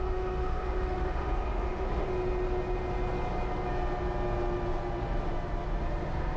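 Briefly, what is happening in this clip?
Interior ride noise of a 2013 New Flyer D60LFR articulated diesel bus on the move.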